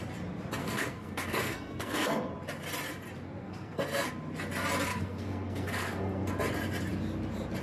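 Footsteps scuffing and crunching down bare concrete stairs strewn with sand and grit, an irregular step roughly every half-second to second. A faint steady low hum runs underneath.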